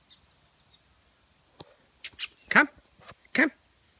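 A German Shepherd–Siberian Husky mix dog giving two short barks, a little under a second apart, in the second half. Faint bird chirps come before them.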